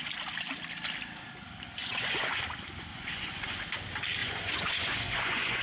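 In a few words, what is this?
water splashing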